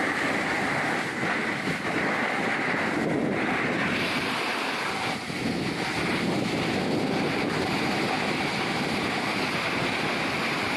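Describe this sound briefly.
Continuous rush of sliding downhill on a groomed ski slope: edges scraping and hissing over packed snow, with wind blowing across the microphone.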